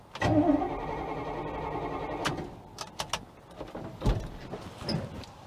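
The 1975 Chevrolet C20's starter motor cranks the engine for about two seconds after a click; the engine does not fire. The starter works on a freshly connected battery. A few scattered clicks and knocks follow.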